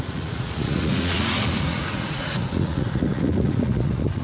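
Wind buffeting the microphone, with road traffic passing. A louder rushing hiss starts about a second in and cuts off suddenly about two and a half seconds in.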